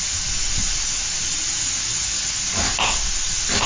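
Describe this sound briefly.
Kitchen knife cutting an onion on a wooden cutting board.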